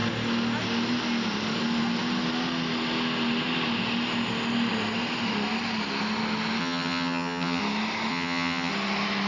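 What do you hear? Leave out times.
Pro stock pulling tractor's turbocharged diesel engine running flat out under load while pulling the sled, a loud, steady high note with small dips in pitch.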